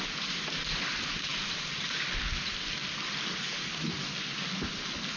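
A steady, even hiss like rain falling on the forest floor, with a few faint ticks and a soft thump about three and a half seconds in.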